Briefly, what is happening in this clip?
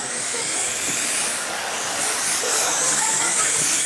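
A pack of radio-controlled sprint cars racing. Their small motors give many high-pitched whines that rise and fall again and again as the cars throttle on and off around the oval, over a steady hiss.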